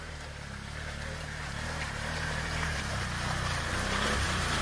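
ATV's V-twin engine pulling on a rocky trail climb, getting steadily louder through the second half.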